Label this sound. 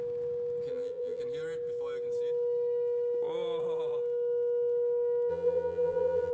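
sine tone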